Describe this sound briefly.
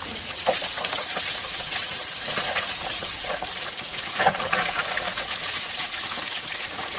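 Fish frying in hot oil in a wok.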